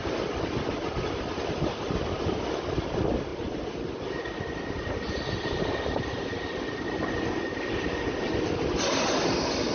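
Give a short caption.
London Underground train running beside the platform.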